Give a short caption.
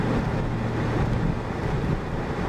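Steady road and engine noise heard from inside a moving vehicle's cabin, a low rumble with a hiss over it.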